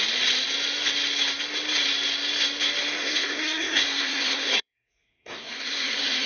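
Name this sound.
mixer grinder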